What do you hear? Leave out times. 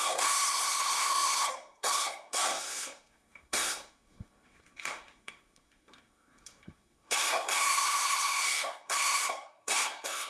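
Pneumatic air ratchet driving the jaw bolts of a mill vise, run in bursts.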